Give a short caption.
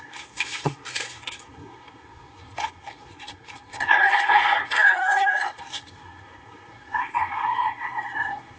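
Rooster crowing.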